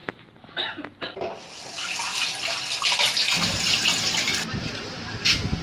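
Kitchen tap running into a stainless steel sink as dishes are rinsed, after a few clinks of dishware; the running water cuts off about four and a half seconds in.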